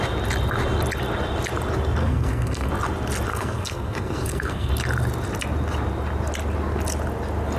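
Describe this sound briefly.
Close-up eating sounds: chewing a hand-fed mouthful of rice and dal with many wet mouth clicks and smacks.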